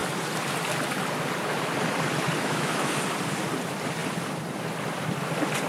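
Steady wind on the microphone and water rushing along the hull of a sailboat under sail.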